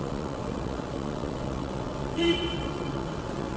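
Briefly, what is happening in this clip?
Mitsubishi D3000LX6 six-colour 40-inch sheetfed offset press running steadily.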